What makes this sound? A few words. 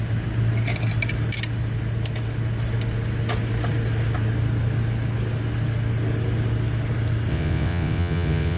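motor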